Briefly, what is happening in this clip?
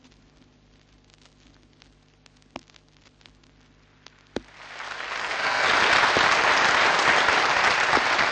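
Audience applause.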